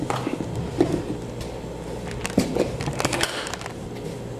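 Light knocks and clicks of spice containers and their caps being handled and set down on a countertop, with a quick cluster of several clicks a little past halfway.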